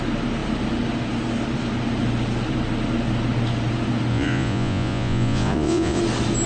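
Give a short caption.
Subway train car standing at a station platform.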